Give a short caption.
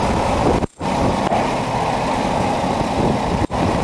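GMC cabover semi tractor's diesel engine running as the truck creeps up onto a trailer, mixed with heavy wind buffeting the microphone. The sound cuts out briefly several times.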